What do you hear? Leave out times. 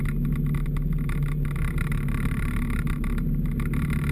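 Off-road vehicle's engine running at a steady cruising speed, its hum holding an even pitch as it travels a snow trail.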